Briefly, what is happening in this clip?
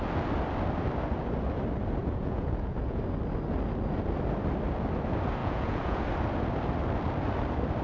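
Wind rushing over a hang glider's wing-mounted camera microphone in flight.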